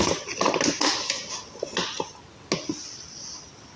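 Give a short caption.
Kitchen handling sounds of a spoon, a plastic bowl and a flour packet in a plastic bag.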